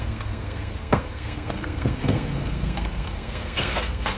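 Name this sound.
handling objects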